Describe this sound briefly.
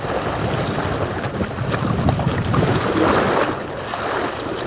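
Water washing and splashing along the hull of a small sailing trimaran under way through light waves, with some wind noise. The sound swells and falls irregularly.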